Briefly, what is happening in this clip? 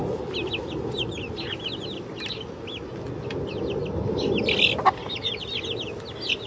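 Chickens clucking, with a dense run of short high-pitched calls over a steady lower murmur.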